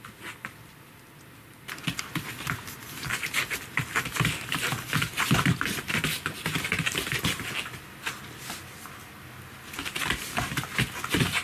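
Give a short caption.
A Pembroke Welsh corgi and a cat play-fighting: a rapid clatter of paws and claws scuffling on a wooden floor.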